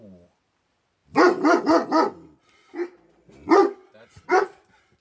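Large livestock guardian dog barking: a brief falling whine at the very start, a quick run of four loud barks about one and a half seconds in, then single barks spaced under a second apart. Alarm barking at something outside the pen.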